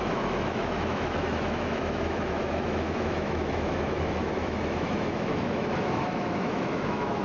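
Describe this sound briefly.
Diesel locomotives hauling a freight train past at close range.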